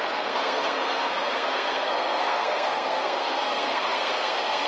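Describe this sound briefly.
Freight train of enclosed double-deck car-transport wagons rolling past, a steady, unbroken rush of wheel and rail noise.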